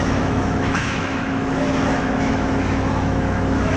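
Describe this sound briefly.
Steady machinery hum with a few fixed pitches over a constant noisy drone, the running sound of an indoor ice rink's air-handling or refrigeration plant.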